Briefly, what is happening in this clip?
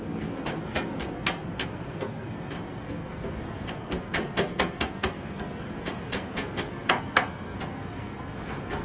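Sharp clicks and knocks of a column speaker being handled and fitted together on its subwoofer.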